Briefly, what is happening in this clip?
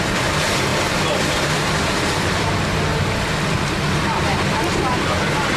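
Steady outdoor background noise: an even hiss with a low, constant hum underneath and faint, indistinct voices.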